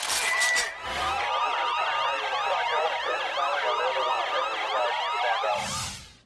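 Many police car sirens wailing at once, their rising and falling tones overlapping in a dense chorus, starting about half a second in after a few sharp knocks. A brief rushing sound near the end, and then the sirens stop.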